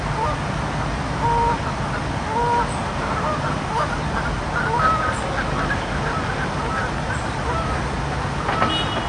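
Waterfowl calling on the lake: a scatter of short honking calls, several overlapping, with a steady low hum underneath.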